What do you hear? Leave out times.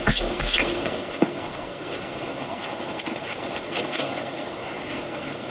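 Stylus tapping and stroking on a tablet screen while inking.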